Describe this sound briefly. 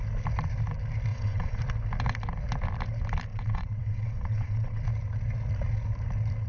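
Wind and road noise on a bicycle-mounted action camera's microphone while riding, a loud steady low rumble, with a few sharp ticks from the bike and road surface.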